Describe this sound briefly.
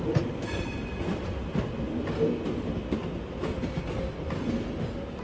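Passenger train running over the pointwork and crossings, its wheels clattering in irregular clicks and knocks over a steady rumble.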